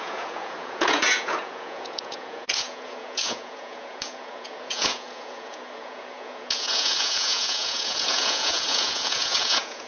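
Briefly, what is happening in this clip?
Arc welding on a motorcycle's steel rear frame.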